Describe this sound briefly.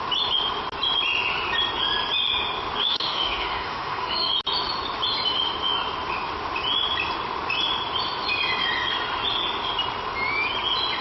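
Birds chirping and singing in many short, quick phrases, with a steady faint hum underneath.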